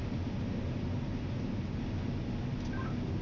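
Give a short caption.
John Deere S790 combine running under load while harvesting corn: a steady low machine drone that does not change.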